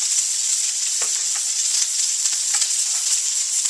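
Cubes of venison frying in oil in a skillet: a steady high sizzle with scattered crackling pops.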